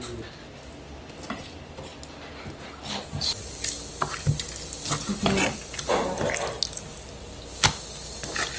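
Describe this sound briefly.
Raw chicken being threaded onto yakitori skewers by hand: irregular small clicks and taps.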